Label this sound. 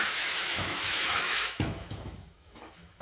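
rubbing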